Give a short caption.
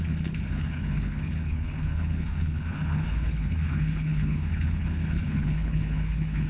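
Toyota HJ61 Land Cruiser's 12H-T turbo-diesel straight-six running under load at low speed, its note rising and falling as the throttle changes.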